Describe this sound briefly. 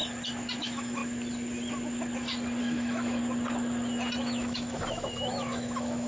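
A flock of chickens, hens and roosters, clucking and chirping.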